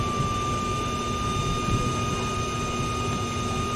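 Handheld induction heater running with its coil on a seized rear lower control arm bolt, heating it to free it. It gives a steady high-pitched whine that has settled at one pitch, over a low fan-like rumble.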